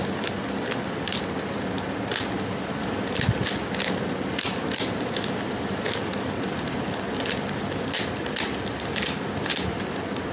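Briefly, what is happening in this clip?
3x3 puzzle cube being turned by hand.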